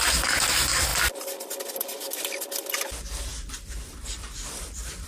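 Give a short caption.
Aerosol spray paint can in use.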